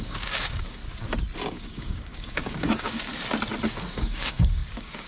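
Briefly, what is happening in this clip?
Irregular knocks and clicks of hands pressing the rubber door seal and plastic pillar trim back into place in a van cab.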